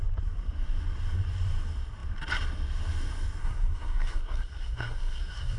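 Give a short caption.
Wind buffeting the microphone during a descent on snow.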